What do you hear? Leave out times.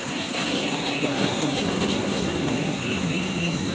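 Outdoor ambience with small high bird chirps in short runs of three.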